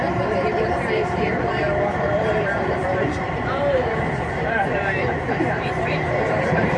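People's voices talking over the steady running noise of a moving vehicle, heard from inside.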